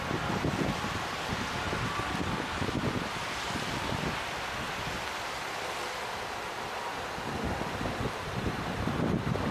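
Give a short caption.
Wind buffeting the microphone in irregular gusts, over the engines and tyres of Opel vans driving slowly past on a wet road.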